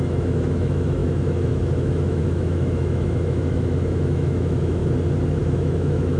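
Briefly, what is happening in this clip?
Boeing 717-200 cabin noise in the climb after takeoff, heard from an aft window seat near the jet's two rear-mounted Rolls-Royce BR715 turbofan engines. It is a steady low drone with several steady hum tones and an even hiss of air over it.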